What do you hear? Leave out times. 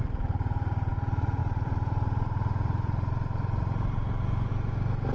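Motorcycle engine running steadily while riding, its note shifting a few times along the way.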